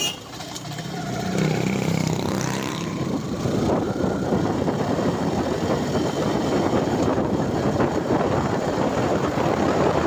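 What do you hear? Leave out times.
Motorcycle engine pulling away and accelerating through the gears.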